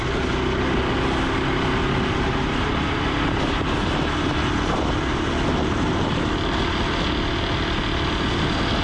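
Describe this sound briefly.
Honda Super Cub C125's single-cylinder four-stroke engine running under way, with steady wind and road rush on the camera microphone.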